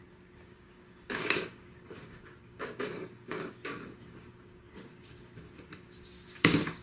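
A cat batting a small toy minicar truck across a wooden floor: a brief rustle, a run of light knocks and scrapes, then one sharp clack with a short ringing rattle near the end as the toy is struck.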